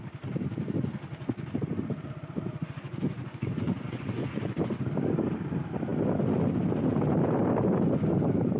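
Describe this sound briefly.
Wind buffeting the microphone from a moving vehicle, a low fluttering rumble with the vehicle's running noise beneath.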